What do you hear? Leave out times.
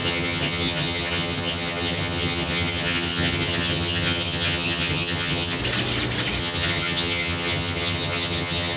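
Fine 1500-grit stones of a Wicked Edge guided sharpening system stroked along a knife's edge: a faint, steady rasping rub, with a couple of light clicks.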